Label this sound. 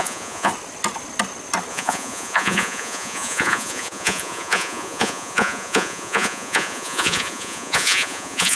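bamboo chopping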